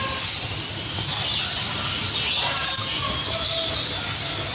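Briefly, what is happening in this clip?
Outdoor ambience by a small stream.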